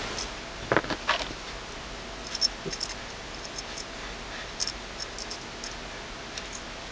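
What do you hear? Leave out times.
Small screwdriver turning screws that fasten metal side rails to a hard drive, with the rails and screws handled in between.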